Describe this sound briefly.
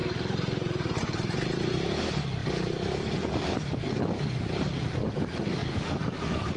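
Motorcycle running under way, with a steady rush of wind and road noise.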